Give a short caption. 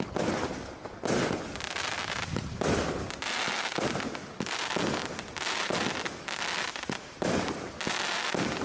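Cosmic Fireworks Ground Shaker, a 254-shot compound cake, firing its barrage.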